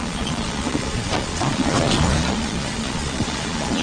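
Pickup truck engine running steadily at low revs while it backs a boat trailer down the ramp, with a few short knocks, the loudest about two seconds in.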